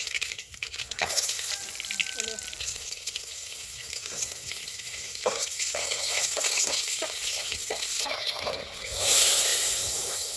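Hot oil sizzling in a pan with mustard seeds popping and crackling as they splutter for a tempering. Near the end a loud hiss rises as the hot tempering is poured into the pot of rice and vegetables, then dies down.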